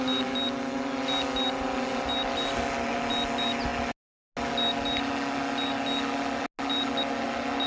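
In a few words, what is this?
drone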